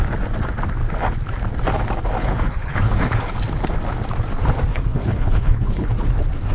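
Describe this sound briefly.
Wind rumbling on a GoPro's microphone as a mountain bike rides down a loose, stony trail, with frequent clicks and knocks from the tyres and bike over the stones.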